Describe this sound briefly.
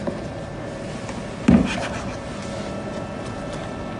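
Codman programmable valve programmer firing its transmitter head to set the shunt valve.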